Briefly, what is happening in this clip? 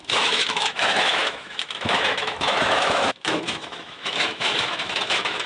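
A coiled metal spiral stovepipe being unrolled and handled with gloved hands.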